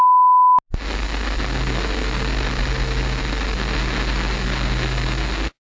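Test-pattern tone, a single steady high pitch, cuts off under a second in. After a brief gap comes television static hiss with a faint low hum under it, which runs for about five seconds and stops abruptly.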